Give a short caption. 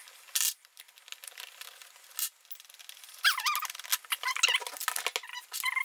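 Airsoft sniper rifle's rubber butt pad and plastic stock spacers squeaking in short, wavering bursts as they are twisted and pried off the stock, with a couple of sharp plastic clicks.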